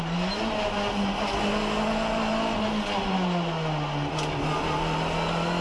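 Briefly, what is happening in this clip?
Class A6/A6K rally car's small-capacity engine (up to 1600 cc) heard from inside the cabin, running hard on a stage.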